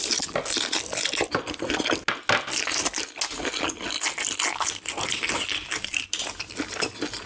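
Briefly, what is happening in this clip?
Eating sounds.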